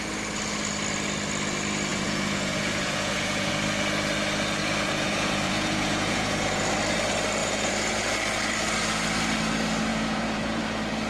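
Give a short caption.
Kubota three-cylinder diesel engine of a compact tractor running steadily at idle.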